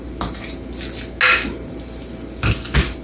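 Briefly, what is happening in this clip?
Spatula scraping and knocking against a glass mixing bowl as ground beef mixture is scooped and packed into a bell pepper: scattered soft clicks and knocks.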